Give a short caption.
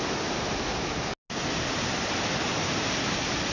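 Ocean surf breaking on a rocky shore: a loud, steady rush of waves and churning water.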